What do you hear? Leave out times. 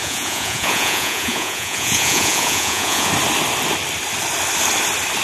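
Small waves lapping and washing over a pebble shore, with wind rumbling on the microphone.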